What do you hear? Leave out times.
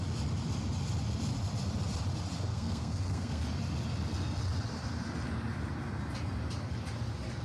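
Double-stack intermodal freight cars rolling past close by.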